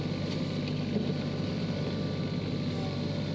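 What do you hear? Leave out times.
Kioti CK4010 compact tractor's diesel engine running steadily as the tractor moves about in the snow with its front loader.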